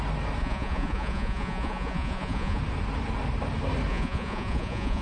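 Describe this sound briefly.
Steady running noise of a moving Humsafar Express passenger coach: a continuous low rumble and rattle of the carriage on the rails, heard inside by the coach doors.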